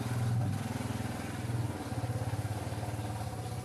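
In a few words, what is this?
engine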